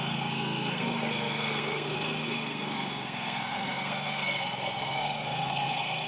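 Engine-driven walk-behind road saw cutting asphalt: a steady engine hum under the loud, even hiss of the blade grinding through the pavement.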